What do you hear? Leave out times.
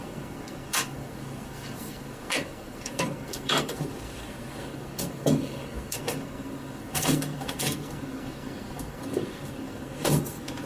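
Watch cleaning machine being handled: irregular sharp clicks and knocks as its numbered dial is turned and the basket head is lifted and moved between the glass jars.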